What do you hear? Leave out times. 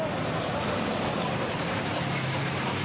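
Road traffic on a highway: the steady hum and tyre noise of passing vehicles.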